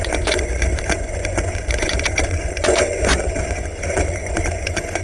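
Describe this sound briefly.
Wind rumble and road noise on the microphone of a camera riding on a moving mountain bike, with scattered knocks and rattles as it bumps over rough grass singletrack.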